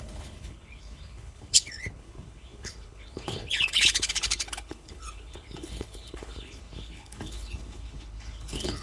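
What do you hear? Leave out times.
A colony of budgerigars chirping in short scattered bursts, with occasional wing flaps.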